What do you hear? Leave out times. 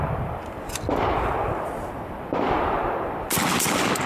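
Shotgun shots, each with a rumbling echo.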